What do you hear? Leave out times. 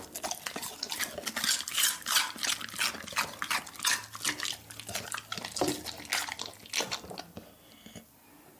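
A golden retriever crunching and chewing pieces of cucumber: rapid, wet crunches in two bouts.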